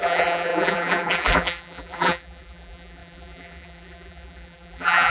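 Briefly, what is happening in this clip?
Handling of a handmade junk journal.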